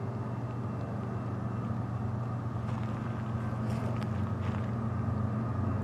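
Steady low diesel engine rumble, slowly growing louder, from an approaching freight train's locomotives. A few faint clicks sound about halfway through.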